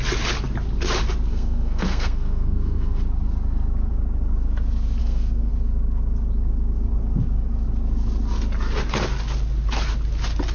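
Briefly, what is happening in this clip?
An engine running steadily with a low rumble, with scattered knocks and clatters over it.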